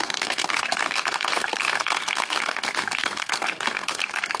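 Audience applauding: a dense, irregular run of hand claps, many a second, in which single claps can still be told apart.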